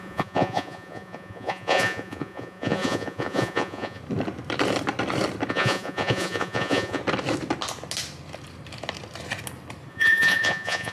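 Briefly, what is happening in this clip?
A small hand-operated food chopper chopping lime wedges and mint leaves.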